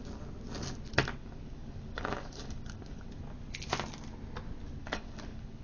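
Light scattered clicks and rustles of a handful of plastic dice being gathered up and handled on a tabletop, with one sharper click a little over half a second in.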